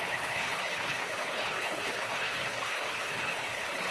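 Model freight cars rolling past close by: a steady rush of metal wheels running on the track, with faint scattered clicks and a thin high tone underneath.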